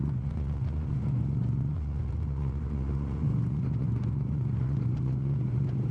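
Harley-Davidson V-twin motorcycle engine running steadily at highway cruising speed, heard from the bike itself, over a steady rush of wind and road noise.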